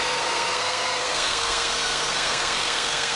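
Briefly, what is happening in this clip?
Electric jigsaw cutting a round hole through a plastic cover plate, running at a steady speed.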